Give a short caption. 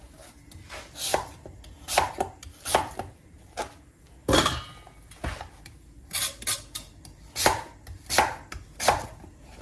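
A kitchen knife cutting a yam on a plastic cutting board. Soft scraping and handling come first.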